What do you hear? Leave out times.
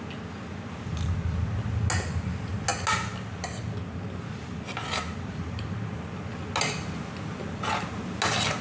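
Metal fork clinking and scraping against a plate of noodles.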